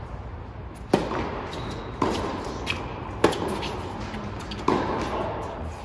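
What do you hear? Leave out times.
Tennis ball struck by rackets and bouncing in a rally.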